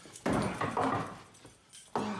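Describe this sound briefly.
Heavy wooden training sword striking a wooden training post again and again in quick flurries of hits, with pauses between them. Metal fittings on the soldier's belt and apron jangle with each movement.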